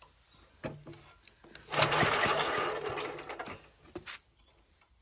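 Old small gasoline engine spun over by a pull on its starter rope about two seconds in: a rapid mechanical clatter lasting under two seconds that fades away without the engine catching.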